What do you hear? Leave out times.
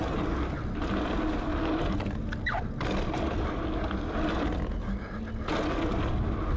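Gravel bike rolling through a line of dirt jumps: steady tyre and wind noise.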